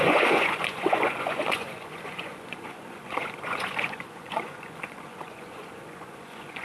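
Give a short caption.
A dog splashing as it wades through shallow river water.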